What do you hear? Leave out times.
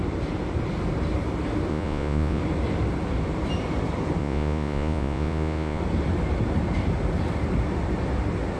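Running noise of a modernized Sofia Metro train heard from inside the car while it travels between stations: a steady, loud low rumble of wheels and running gear.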